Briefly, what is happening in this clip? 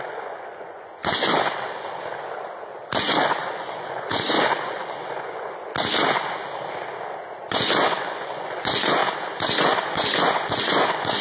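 AK-pattern rifle fired shot by shot, about fifteen single shots, each sharp crack trailing off in an echo.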